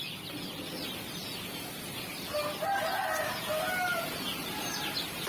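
A rooster crowing once, starting about two and a half seconds in and lasting around two seconds.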